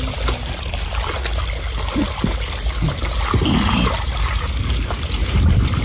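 Muddy water trickling and sloshing under feet wading through a mud puddle, with small splashes, over a steady low rumble.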